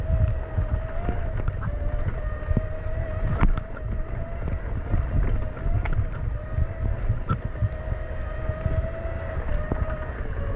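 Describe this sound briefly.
Boat engine running with a steady drone, with wind buffeting the microphone throughout.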